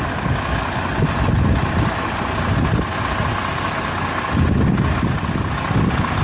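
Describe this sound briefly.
Semi tractor-trailer's diesel engine running as the truck creeps forward at low speed: a loud, uneven low rumble with a faint steady whine above it.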